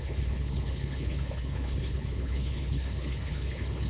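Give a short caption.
Chevy 350 small-block V8 idling with a valve cover off and the rocker arms exposed, running with the knock/tap that the owner suspects may be a worn lifter or cam, poor oil flow, or a fuel pump tick.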